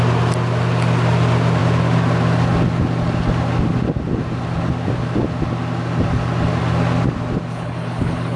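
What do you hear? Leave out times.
Galaxy box fan running: a steady low electric-motor hum under the rush of air from its blades.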